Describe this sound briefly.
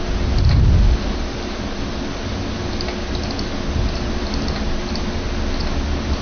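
Computer mouse clicks and keyboard typing.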